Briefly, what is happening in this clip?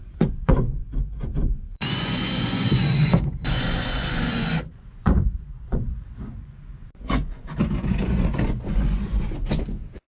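DeWalt 20V cordless drill driving screws into wood in a run of separate bursts, its motor whine rising and sagging under load. The sound cuts out abruptly several times.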